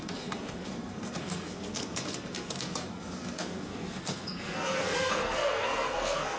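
Elevator car-panel push buttons clicking repeatedly under a hand, several sharp clicks clustered in the middle, over a low steady hum. In the last couple of seconds a rushing noise rises and a single thud comes just before the end.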